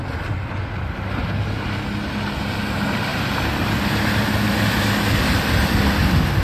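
Small outboard motor on an inflatable boat running at speed, a steady hum that grows louder as the boat approaches and drops in pitch as it passes near the end, with the hiss of spray and wind on the microphone.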